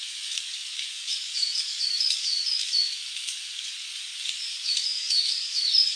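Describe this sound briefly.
A small songbird singing faint, high-pitched phrases of rapid repeated notes.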